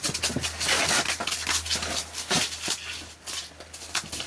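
A freshly landed kokanee flopping and slapping on packed snow while a hand scrabbles to grab it: a run of irregular sharp slaps and scuffs that thins out near the end.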